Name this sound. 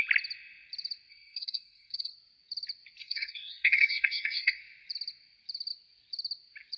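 birds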